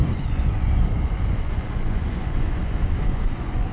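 Yamaha New Vixion 150 cc single-cylinder motorcycle running at a steady cruising speed, its engine sound mixed with a steady low wind rumble on the action camera's microphone.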